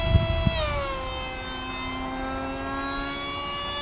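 Motor and propeller of a small foam RC model YF-23 jet whining in flight. The pitch falls over the first second and a half and then holds steady. A few low bumps on the microphone come under a second in.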